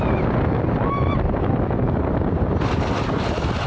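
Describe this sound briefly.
Schwarzkopf Jet Star 3 steel roller coaster train running through its circuit: a steady loud rush of wind on the microphone over the rumble of the wheels on the steel track.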